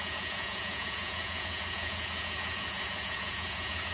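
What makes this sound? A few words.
air compressor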